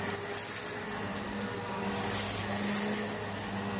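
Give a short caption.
Eureka PowerSpeed upright vacuum running on carpet.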